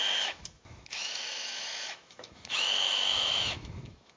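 Milwaukee FUEL cordless impact spinning out crankcase bolts that have already been broken loose, so it runs as a steady whine without hammering. It runs in short bursts of about a second each, one bolt after another.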